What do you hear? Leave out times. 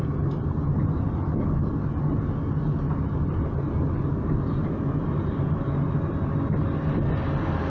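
Engine hum and road noise of a vehicle driving along a road, heard from the vehicle itself.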